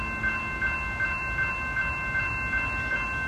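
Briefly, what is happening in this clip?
Railroad crossing warning bell starting up and ringing steadily in rapid, even strokes: the crossing has been activated by an approaching train.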